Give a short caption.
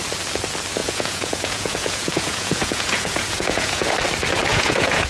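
Hoofbeats of a ridden horse, growing louder and quicker-sounding as it approaches.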